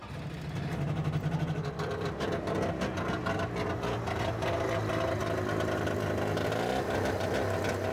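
1987 Trabant 601 S's small air-cooled two-stroke twin running and revving, a rapid buzzing pulse whose pitch rises and falls; it cuts off suddenly near the end.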